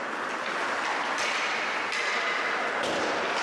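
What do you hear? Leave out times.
Ice hockey play: a steady scrape of skate blades on the ice.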